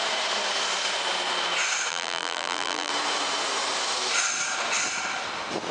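Fukuoka City Subway 1000-series train braking into a station: a steady running noise with motor tones that fall in pitch as it slows, brief hissing bursts from about two seconds in, and a few clunks near the end as it comes to a stop.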